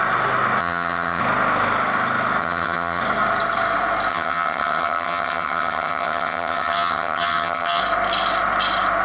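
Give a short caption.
Elliott Victoria horizontal milling machine running, its arbor-mounted disc cutter taking a roughing cut through an aluminium block over a steady machine whine.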